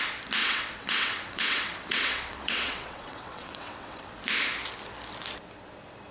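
Kitchen knife slicing a banana on a wooden cutting board: sharp knocks of the blade hitting the board about twice a second, each with a short fading tail, then a pause and one last knock near the end.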